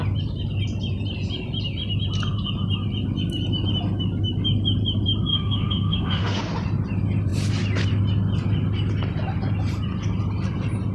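Farmyard birds calling. A fast, high trill runs for about six seconds, breaks off, and starts again later. In the gap come a couple of short, harsher calls, all over a steady low hum.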